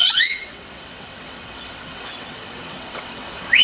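African grey parrot whistling: a loud burst of swooping whistles in the first half-second, then one short rising whistle just before the end.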